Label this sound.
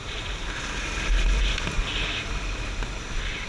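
motorcycle engine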